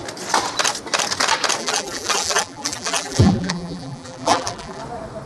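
Tarhana dough discs being picked up, turned and laid down on a reed drying mat, making irregular crisp clicks and taps about three a second. A duller knock comes about three seconds in.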